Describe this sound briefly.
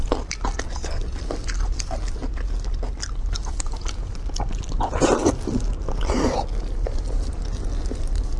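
Close-miked eating sounds of soft braised meat in chili-oil sauce: wet chewing and biting with many small mouth clicks, broken by several louder short wet sucking sounds.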